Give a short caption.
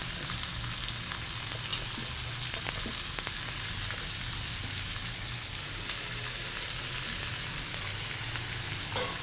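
Cubed brinjal, still wet from washing, sizzling steadily in hot oil with a mustard-seed tempering in a steel kadhai. A steel spatula stirs it, scraping and clicking against the pan now and then.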